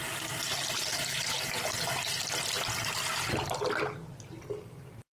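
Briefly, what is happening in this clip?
Bathroom sink faucet running, with a hand held under the stream splashing into the basin.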